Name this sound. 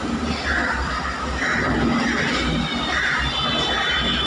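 bird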